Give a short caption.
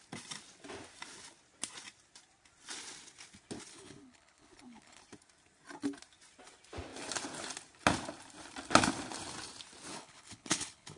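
Rustling and crackling of leaves and brush, with irregular snaps and knocks.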